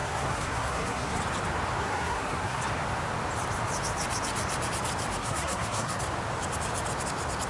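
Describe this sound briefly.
Paintbrush scrubbing thick paint on a painted board.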